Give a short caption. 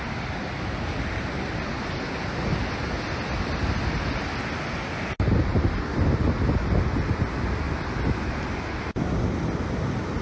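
Wind buffeting a phone microphone over rushing surf, a steady roar with gusty low rumbling.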